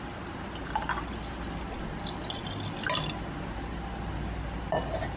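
Ice cubes dropped into a glass mason jar of tea, making a few separate clinks and plops against the glass and into the liquid; the loudest come about two and a half and four and a half seconds in.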